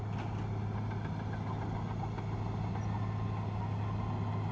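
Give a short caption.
Crawler bulldozer's diesel engine running steadily with a low drone as it pushes earth.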